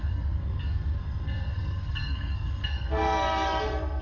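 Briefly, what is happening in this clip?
Norfolk Southern diesel freight locomotive sounding its horn in the long, long, short, long grade-crossing pattern as it approaches, over the steady deep rumble of the train.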